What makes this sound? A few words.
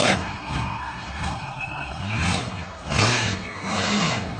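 truck engine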